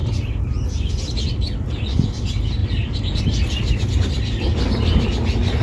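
Small birds chirping and twittering, many quick high chirps in a steady stream.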